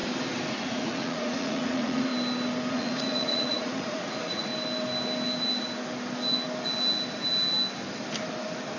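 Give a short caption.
Automatic UV roller-coating line running: a steady machine hum of conveyor drives, roller coater and cooling fans, with a few constant tones.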